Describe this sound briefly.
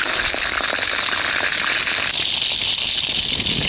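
Hot oil sizzling in a wok as quail deep-fries, a steady loud sizzle.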